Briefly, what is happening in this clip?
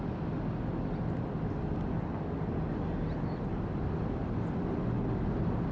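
Two coupled Class 172 Turbostar diesel multiple units running into a station, their underfloor diesel engines and wheels making a steady rumble that grows louder as the train approaches.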